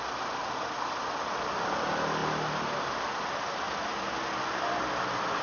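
Steady city street traffic noise, motor vehicles running, with a low engine hum rising briefly about two seconds in.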